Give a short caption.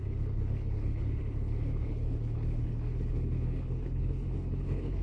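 BMW R1200RT's boxer twin engine running steadily on the move.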